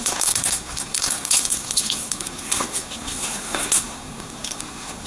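Plastic wrapper sleeve on a Mash'ems toy capsule crinkling and tearing as fingers pick at its pull edge, in a quick run of sharp crackles for about three seconds, then a single click about three and a half seconds in.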